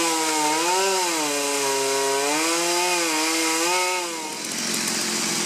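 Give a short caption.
Gas chainsaw cutting through a fallen cedar trunk. The engine pitch sags and recovers again and again as the chain bites into the wood.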